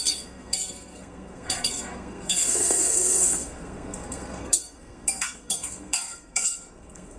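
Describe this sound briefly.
Metal fork clinking and scraping on a ceramic plate as noodles are picked up and eaten, in many short irregular clinks, with a few longer hissing sounds in between.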